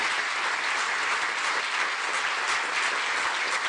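Audience applauding steadily, a dense spread of hand claps welcoming a singer to the stage.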